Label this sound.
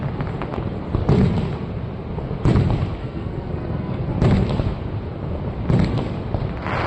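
fireworks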